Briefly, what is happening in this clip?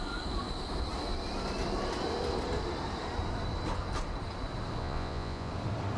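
Tram running along its rails.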